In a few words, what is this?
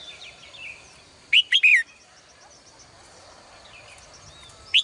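bulbul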